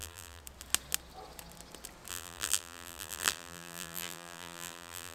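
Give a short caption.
Sharp, irregular snaps and crackles of thin dry twigs at a small wood campfire as it is fed with sticks.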